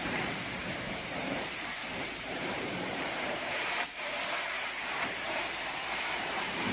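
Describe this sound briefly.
Pressure washer spraying a jet of water onto a bicycle frame.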